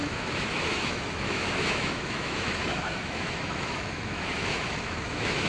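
Wind buffeting the microphone and water rushing along the hull of a moving ferry boat, a steady rushing noise with slow swells in loudness.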